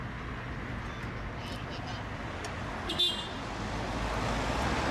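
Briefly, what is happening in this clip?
Road traffic noise: cars passing, and a police motorcycle's engine running as it rides by, the sound swelling and fading with each pass.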